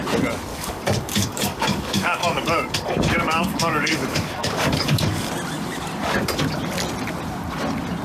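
Indistinct voices, loudest in the first half, with scattered clicks and knocks.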